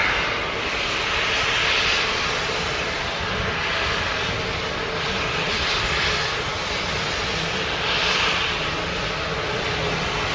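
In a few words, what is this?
steam locomotive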